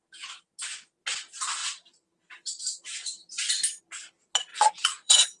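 Spoon and kitchenware being handled: a string of short clinks, scrapes and rustles spread unevenly, with a brighter clink near the end.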